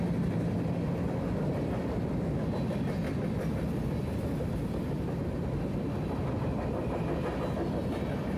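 Loaded-looking BNSF covered hopper cars of a freight train rolling past at close range, a loud, steady noise of steel wheels running on the rails.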